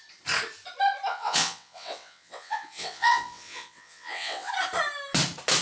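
Children laughing and shrieking amid rough play, with about four sharp smacks; the loudest two come close together near the end.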